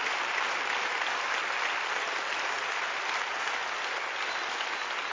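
A church congregation applauding, a steady crowd of hand claps that eases slightly toward the end.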